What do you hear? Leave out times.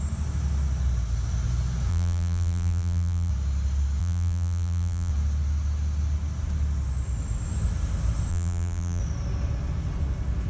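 Scania DC9 9-litre inline-six diesel of a Scania N94UD double-decker bus pulling hard, heard from inside the bus.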